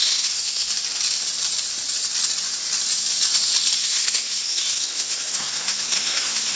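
Handheld electric disinfectant mist sprayer spraying steadily: a continuous hiss of atomised sanitizer with a faint low motor hum underneath.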